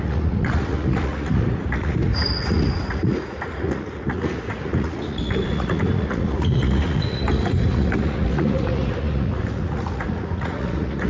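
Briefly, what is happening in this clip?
Table tennis play: the ball clicking irregularly off paddles and table, with a few short high squeaks, typical of shoes on a hall floor.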